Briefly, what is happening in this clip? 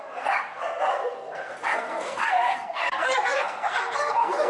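Several dogs barking and yipping at once, overlapping without a break, in a shelter's kennel row.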